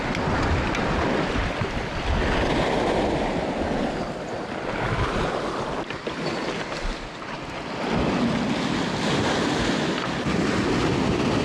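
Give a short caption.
Sea waves washing against a rocky shore in swells that rise and fall, with wind rumbling on the microphone.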